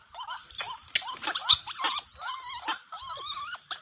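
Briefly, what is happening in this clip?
White-breasted waterhen calls.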